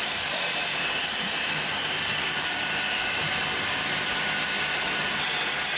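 Motor-driven wood lathe running, with a hand-held turning tool shaving the spinning wood: a steady whirring hiss that eases slightly near the end.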